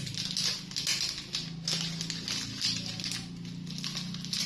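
Thin plastic snack wrapper crinkling in short, scattered rustles as it is handled and peeled open. A low steady hum runs underneath.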